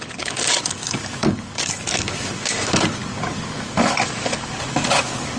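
Handling noise from a pair of plastic Oakley Straightback sunglasses: a handful of short, sharp clicks and taps at uneven intervals as the frames are handled and set down on a tabletop, with light rustling between them.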